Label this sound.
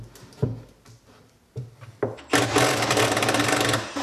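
cordless driver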